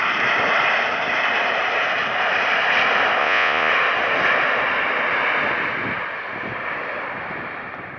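Boeing 737-800's CFM56-7B jet engines in reverse thrust on the landing roll, a loud steady rushing noise that slowly fades over the last few seconds as the aircraft slows and moves away.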